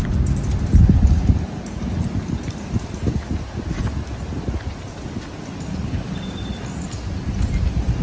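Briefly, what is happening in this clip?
Footsteps on asphalt and low rumbling from the handheld microphone as it follows the dog.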